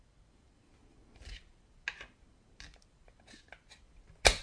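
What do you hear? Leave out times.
Olight R50 Pro Seeker flashlight being pressed and snapped into its R-Dock charging holder: a few small clicks.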